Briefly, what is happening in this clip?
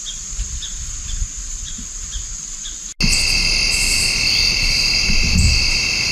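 Steady chorus of insects: a continuous high drone with faint rapid ticking beneath it, over intermittent low rumbles.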